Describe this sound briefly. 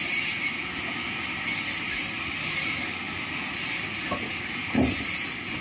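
Vertical bandsaw cutting wooden planks, a steady high hiss of the blade running through the timber. A few sharp knocks of wood pieces are heard.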